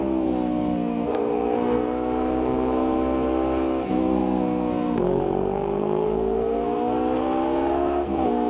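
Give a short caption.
Honda CBR250RR parallel-twin engine through an aftermarket R9 GP SS exhaust while riding. The engine note climbs under throttle and drops sharply at each upshift, again and again.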